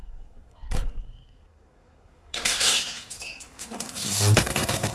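A car door shuts with a thump about a second in. After a short pause, a rapid, continuous clattering and clanking of metal starts and grows louder.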